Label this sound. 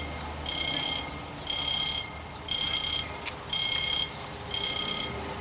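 crossing alarm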